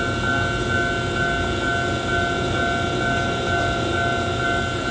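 Wakayama Electric Railway 'Ichigo' strawberry electric train rolling slowly to a stop at a station platform with a low rumble. A warning bell rings in even strokes about twice a second over it, most likely a level-crossing bell, and stops near the end.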